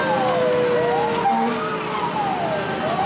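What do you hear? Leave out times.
Fire truck sirens heard from inside the cab as the truck runs on a call.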